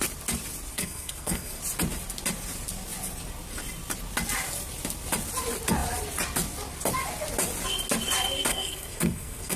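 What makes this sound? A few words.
dirt chipping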